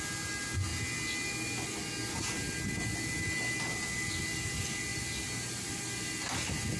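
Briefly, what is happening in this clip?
A steady high-pitched machine hum, several tones at once.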